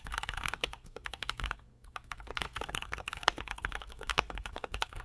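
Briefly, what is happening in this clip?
Fast continuous typing on a KBD67 Lite mechanical keyboard with linear Gateron Milky Yellow switches, lubed with 205g0 and filmed, which the owner finds lowers the pitch and mutes the switch a little. The keys clack in a dense run, pausing briefly a few times.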